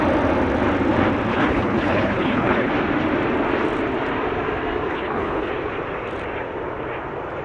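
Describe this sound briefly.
Boeing 787-9 airliner's Rolls-Royce Trent 1000 turbofan engines on landing approach.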